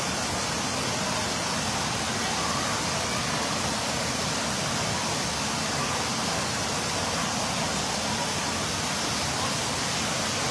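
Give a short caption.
Warm water pouring in curtains from overhead cascade shower bars into a pool, a steady rushing splash with no let-up.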